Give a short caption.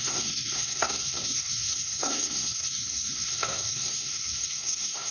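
Chopped onion, carrot and cauliflower sizzling steadily in hot oil in a nonstick kadai, stirred with a wooden spatula that gives a few light scrapes against the pan.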